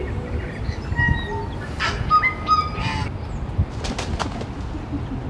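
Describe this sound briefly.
A flock of birds flapping up into flight, with bursts of wingbeats and several short honking calls, over a steady low rumble.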